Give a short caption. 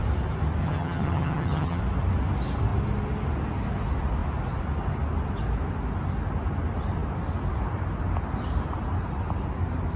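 Steady low rumble of road traffic and vehicle engines, with no siren.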